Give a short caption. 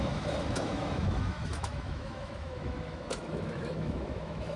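Gas pump nozzle in a pickup's filler neck, fuel rushing through it while the nozzle's automatic shutoff clicks off again and again, several sharp clicks at irregular intervals. Clicking off early like this is typical of a fuel vent and charcoal evaporative canister clogged with dirt.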